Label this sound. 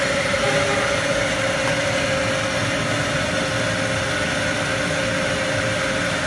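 surface grinder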